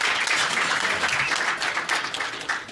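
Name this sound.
applause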